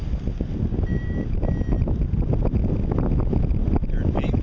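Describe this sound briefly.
Wind buffeting the camera microphone of a tandem paraglider just after launch.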